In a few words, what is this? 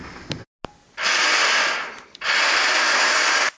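hiss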